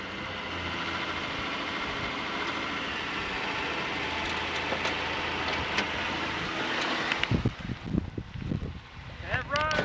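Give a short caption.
1961 Ford Ranchero's 170 straight-six, heard from the cab, being started.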